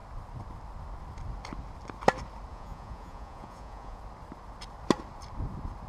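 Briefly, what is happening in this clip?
Tennis racket striking the ball on forehand drives.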